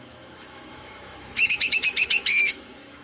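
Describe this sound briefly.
Female green leafbird (cucak ijo) calling.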